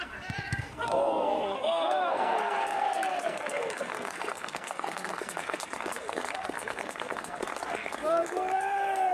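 Small football crowd and players shouting and cheering as a goal goes in, followed by scattered clapping and one more long shout near the end.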